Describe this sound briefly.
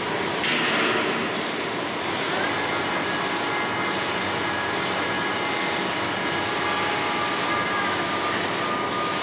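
Steady industrial hiss and hum.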